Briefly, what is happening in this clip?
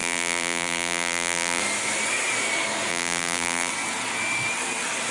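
Bagless upright vacuum cleaner running on carpet: a steady motor whine over suction noise, with a few brief knocks.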